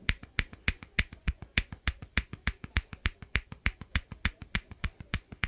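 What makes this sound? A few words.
head massage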